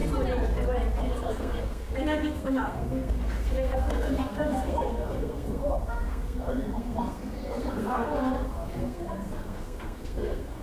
Eguisheim, Rue du Allmend, Frankreich - Conversation at lunch
Conversation of people having lunch (with open windows)